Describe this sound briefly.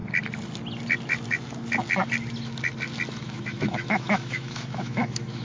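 Ducks quacking in short, quick calls, often two or three in a row, again and again while they feed, over a steady low hum.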